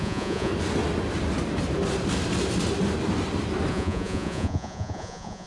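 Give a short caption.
Freight train cars rolling past close by, their steel wheels clattering over the rail joints with a steady rumble.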